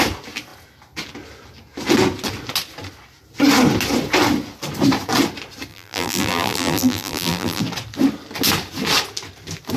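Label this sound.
fighting sticks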